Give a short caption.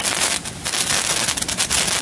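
An Abi's Color 15 cm colour sparkler burning.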